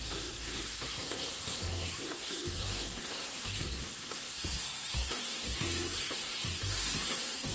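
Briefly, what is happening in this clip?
Oncom, chilies and lime leaves sizzling steadily in hot oil in a wok while a wooden spatula stirs and scrapes them around.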